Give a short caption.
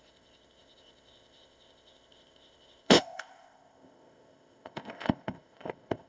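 Urko III PCP air rifle firing.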